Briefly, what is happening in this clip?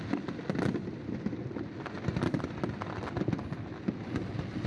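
Aerial fireworks display: a continuous barrage of shells bursting.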